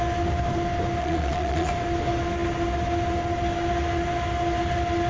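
Locomotive running light along the track, heard from inside its cab: a steady low rumble with two constant humming tones, the lower one pulsing slightly.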